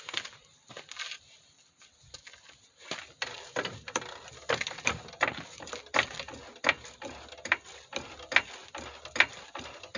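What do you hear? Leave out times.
A Pittsburgh hydraulic floor jack is being pumped by its handle to lift the front of a car.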